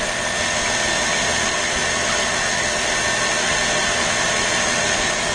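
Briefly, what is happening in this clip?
KitchenAid stand mixer motor running steadily, its wire whip churning cream at the butter stage, with the butter clumped and separated from the buttermilk.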